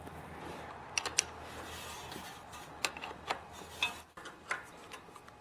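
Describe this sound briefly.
Sharp, irregular metal clicks and clinks of a combination wrench turning the carburetor's two mounting bolts at the intake of a small minibike engine, sometimes two clicks close together.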